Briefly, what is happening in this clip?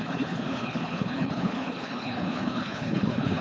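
Intercity train passing through, control car leading and pushed by a class 101 electric locomotive: a steady rumble of coach wheels on the rails with a faint high ringing.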